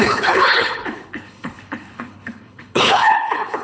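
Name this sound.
laughter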